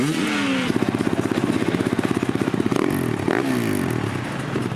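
Single-cylinder enduro dirt bike engines at the start gate: revs falling away in the first second, then an engine idling close by with a fast, even putter, and another bike briefly revving up and down about three and a half seconds in.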